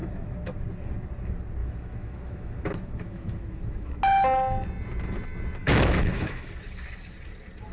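Steady road and engine rumble of a vehicle driving on a highway. About four seconds in there is a brief shrill squeal, and a second or so later a loud crash impact as vehicles collide, after which the rumble dies down.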